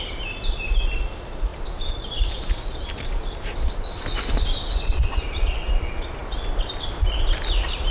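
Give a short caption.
Several songbirds singing and chirping in woodland, phrase after phrase.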